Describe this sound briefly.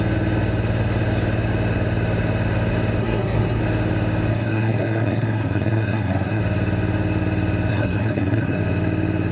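Suzuki Boulevard C90T cruiser's V-twin engine running steadily at road speed.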